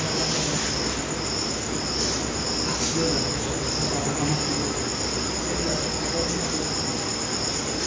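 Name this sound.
cricket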